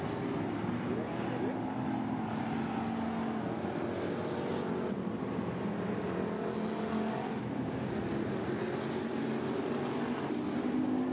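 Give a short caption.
Several factory stock race cars running flat out on a dirt oval, a steady pack of engine sound whose pitch rises and falls as the cars pass and lift for the turns.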